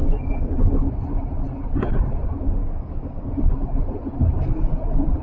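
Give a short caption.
Tram running on rails, heard from inside near the driver's cab: a steady low rumble of wheels and running gear with a constant hum, and a few sharp clicks.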